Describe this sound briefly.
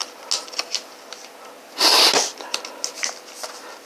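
Vinyl LP jackets in clear plastic sleeves being flipped forward one at a time.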